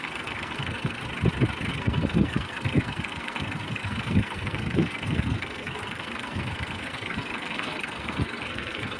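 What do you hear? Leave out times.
Tractor engine running steadily, driving a wheat thresher through its PTO shaft and belt pulley, with irregular low thumps.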